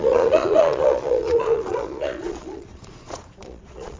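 Blue Lacy puppies whining, a wavering high cry that fades away about two and a half seconds in, leaving a few faint clicks.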